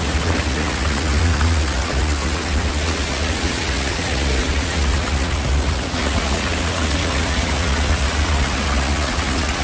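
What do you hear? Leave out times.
Fountain jets splashing into a stone basin: a steady, dense rush of falling water with a low rumble underneath.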